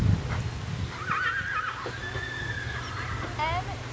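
A horse whinnies once, about a second in: a wavering call lasting about a second.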